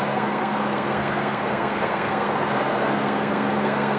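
Idling emergency-truck engines: a constant low hum under a steady hiss, unchanging throughout.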